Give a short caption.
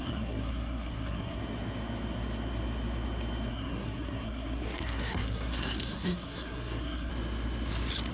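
Steady low hum and rushing noise, like a running machine, with a thin high whine over it.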